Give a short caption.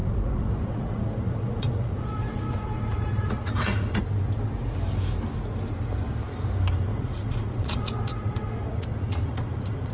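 Small clicks and taps of an opened Oppo F1s phone being handled and turned over in the hands, its frame and board knocking lightly, over a steady low hum.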